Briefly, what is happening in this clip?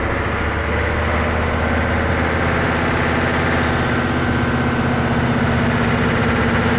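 A motor vehicle's engine running as it approaches along the road, its hum and road noise growing slowly louder.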